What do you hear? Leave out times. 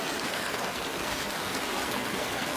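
Shallow, rocky brook running over stones and riffles.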